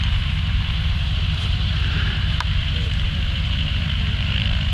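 Antonov An-2's nine-cylinder radial engine running steadily on the ground after start-up, its propeller turning, with a rapid, even low throb.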